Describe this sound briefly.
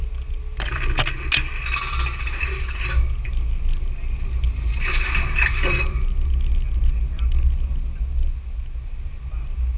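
4x4 vehicle crawling along a rough off-road trail: a steady low engine and drivetrain rumble.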